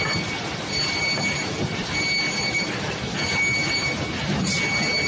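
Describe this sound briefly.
Three-knife book trimmer machine running.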